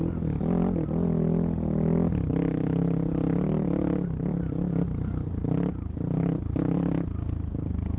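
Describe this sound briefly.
Off-road motorcycle engine running hard on a dirt trail, its pitch rising and falling with the throttle and dropping out briefly many times as the throttle closes. Clatter and scrape from the bike over the rough ground.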